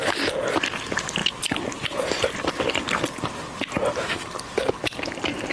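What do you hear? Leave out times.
Close-miked eating: biting into and chewing chunks of braised pork trotter coated in chili oil, a steady run of many small mouth clicks and chewing noises.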